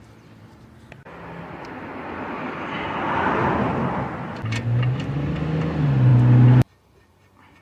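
A motor vehicle driving past: a hiss of road noise builds for a few seconds, then a low engine hum comes in and rises slightly in pitch. The sound cuts off abruptly near the end.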